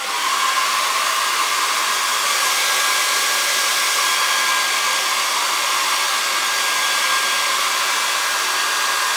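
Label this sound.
blower motor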